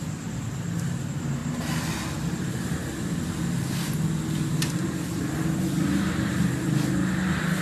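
An engine running steadily, a low rumble that grows louder through the middle and eases near the end, with a few faint clicks.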